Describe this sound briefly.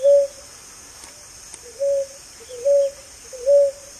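Ruddy ground-dove (Columbina talpacoti) cooing.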